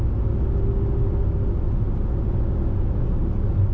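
Steady low road and engine noise of a car cruising on the interstate, heard from inside the car, with a faint steady hum in the first second and a half.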